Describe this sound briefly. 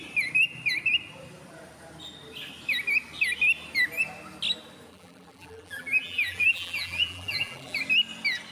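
Cockatiels calling in a cage.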